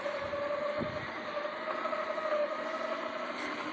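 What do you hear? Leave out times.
Sur-Ron X electric dirt bike's electric motor and drivetrain whining under way.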